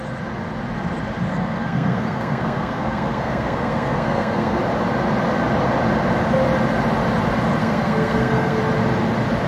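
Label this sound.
train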